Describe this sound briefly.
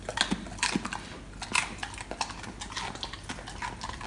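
Weimaraner chewing a piece of raw vegetable.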